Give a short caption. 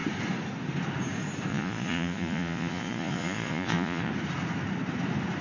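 Intermodal freight train's container well cars rolling past.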